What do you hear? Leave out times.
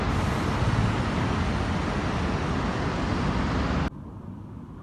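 City road traffic: a steady wash of passing cars and engine rumble.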